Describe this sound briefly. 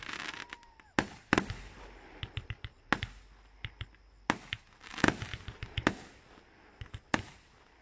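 Fireworks display: a rapid run of bangs and crackling bursts from aerial shells, with a couple of falling whistles.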